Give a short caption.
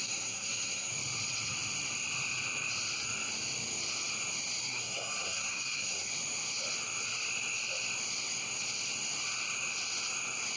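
A chorus of frogs and insects: a steady high insect trilling.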